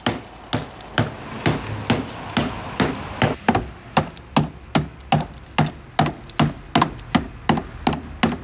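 Small hammer striking a car's rusted rocker panel in a steady series of dull knocks, about two a second, breaking loose flaking paint and rust-rotted sheet metal.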